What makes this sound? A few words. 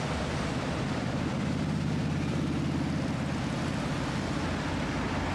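waterfall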